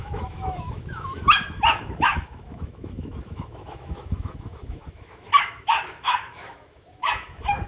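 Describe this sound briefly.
Rottweilers barking and whimpering during a mating mount.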